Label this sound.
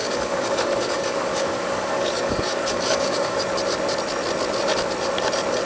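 bench grinder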